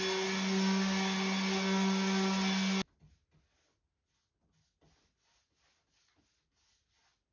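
Electric sander running with a steady hum as it lightly sands an old painted wooden tabletop; it cuts off abruptly about three seconds in. After that come faint, regular strokes of a paintbrush laying primer on the table.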